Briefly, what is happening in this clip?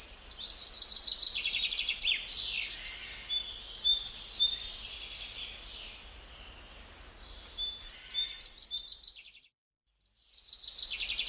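Birds chirping and trilling with rapid, high-pitched calls over outdoor ambience.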